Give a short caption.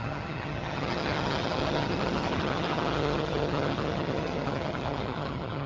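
Highway traffic passing close by: heavy trucks and cars going by one after another, tyre noise and engine drone swelling and fading with each pass.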